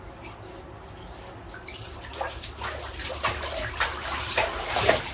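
A Shiba Inu splashing in shallow bathwater in a tub. After a quiet start, irregular splashes begin about two seconds in and grow louder and more frequent.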